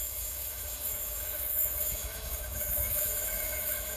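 Approaching freight train hauled by Spoornet class 18E 3 kV DC electric locomotives, running steadily round a curve: a low rumble with a faint steady whine that grows a little stronger about halfway through as the train draws closer.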